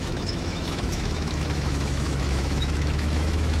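Low, steady rumble of approaching tank engines from a war drama's soundtrack, growing gradually louder.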